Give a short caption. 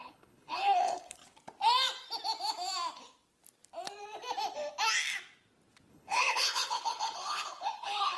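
Baby laughing hard: about five fits of belly laughter, each a run of quick high rising-and-falling squeals, with short breaths between them.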